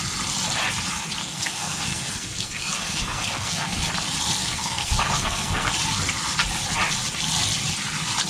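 Kitchen faucet running steadily into a plastic colander in a stainless steel sink while cooked vermicelli is rinsed under the cold water by hand.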